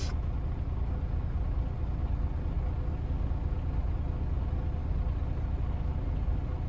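Semi truck's diesel engine idling, a steady low rumble heard from inside the cab.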